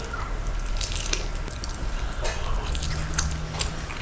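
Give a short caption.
A man biting into a smoked, barbecue-sauced chicken drumstick and chewing it, with many small wet clicks of the mouth.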